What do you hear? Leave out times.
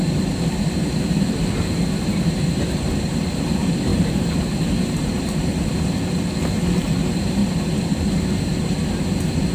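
Jet airliner cabin noise heard at a window seat while the aircraft taxis: a steady low rumble from the engines and airframe, with a faint constant hum over it.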